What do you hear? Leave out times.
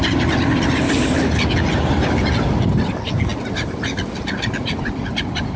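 A large flock of gulls calling, many short cries overlapping.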